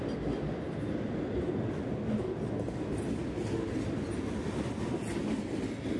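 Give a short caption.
Freight cars of a passing train rolling by at close range: a steady rumble of steel wheels on rail, with clickety-clack over the rail joints.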